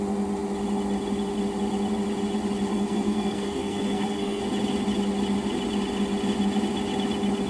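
Small metal lathe running with a steady motor hum while a turning tool is hand-fed along the outside diameter of a model steam engine cylinder, taking a light cut of a couple of thou. A higher whine from the cut joins in about half a second in.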